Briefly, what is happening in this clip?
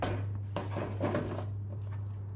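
Oiled chicken pieces and potato wedges handled by hand and laid onto a parchment-lined baking tray: soft rustles and squishes.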